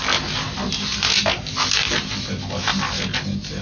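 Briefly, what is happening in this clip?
Paper rustling as textbook pages and loose sheets are turned over, in short irregular rustles.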